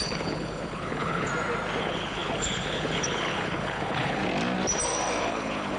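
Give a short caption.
Trials motorcycle engine idling and blipping as the rider balances on the obstacles.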